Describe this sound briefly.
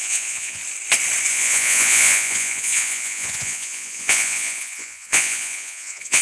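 Dry banana leaves and palm fronds rustling and crackling as they are brushed and pushed aside. Several sharp snaps of dry leaf stand out.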